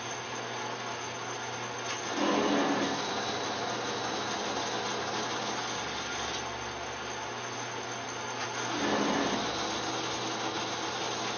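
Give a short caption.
Metal lathe running with its tool bit cutting the spinning steel workpiece.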